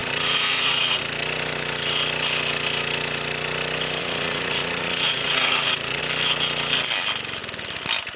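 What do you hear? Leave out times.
1961 McLane edger's 2 HP Briggs & Stratton engine running steadily.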